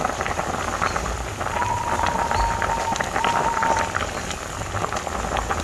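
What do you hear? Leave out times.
Coconut-milk broth with chicken offal and feet boiling hard in a pot, bubbling with many small pops.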